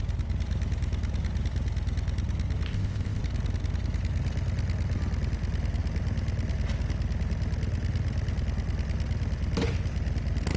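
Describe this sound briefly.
Harley-Davidson Electra Glide's 1700 cc-class V-twin running with a steady, thumping low exhaust note.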